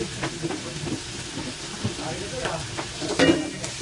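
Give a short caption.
Ground meat, onion and garlic sizzling in a wok while a wooden spatula stirs it, with frequent irregular knocks and scrapes of the spatula against the pan. The meat is being browned until cooked.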